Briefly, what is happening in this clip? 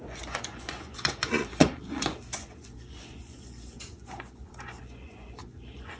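Rustling, scratching and light taps of hand handling as a crocheted panel is laid and pressed onto the hot-glued glass of a wooden picture frame, with a few sharp clicks.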